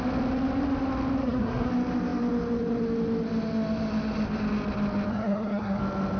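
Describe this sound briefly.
Legends car's Yamaha four-cylinder motorcycle engine heard from inside the cockpit while racing.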